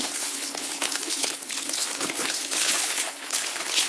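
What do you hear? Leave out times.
Clear plastic shrink-wrap crinkling and crackling continuously as hands peel it off a cardboard box, with many small crackles.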